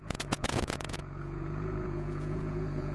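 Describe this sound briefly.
Honda CB1000R's inline four-cylinder engine running at low, steady revs.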